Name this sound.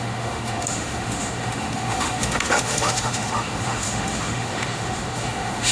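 dog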